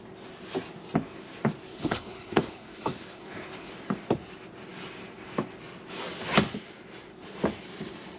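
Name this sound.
sun shade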